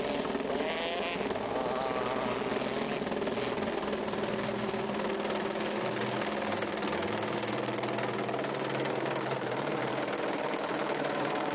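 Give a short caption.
Rally-raid cars running flat out along a dirt stage, their engines loud and continuous, over a steady engine drone that holds an unchanging pitch.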